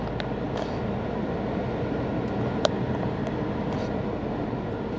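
Cabin noise of a SsangYong Torres T7 4WD picking up speed gently in third gear at low city speed: its 1.5-litre turbo petrol engine and tyre noise, heard from inside the cabin. A single sharp click about three seconds in.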